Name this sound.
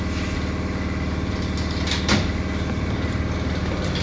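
electric train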